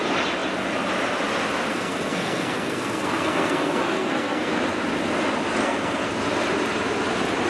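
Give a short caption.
Boeing 787-8 Dreamliner's jet engines on final approach, passing low overhead.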